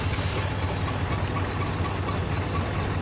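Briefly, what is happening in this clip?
Arrow C-66 single-cylinder gas engine running steadily, driving an American oil-well pumping unit at about six strokes a minute with a 44-inch stroke.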